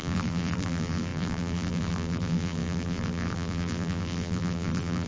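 Breaded anchovy fillets deep-frying in hot oil in a frying pan: a steady crackling sizzle. A low, steady hum comes on just after the start.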